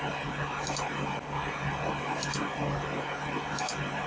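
Three faint computer mouse clicks, about a second and a half apart, over near silence.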